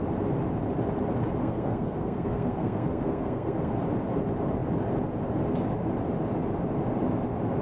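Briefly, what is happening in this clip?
Steady roar inside an Airbus A340-600's passenger cabin on approach: the Rolls-Royce Trent 500 engines and the airflow over the fuselage, heard through the cabin wall as a low, even rumble that holds constant.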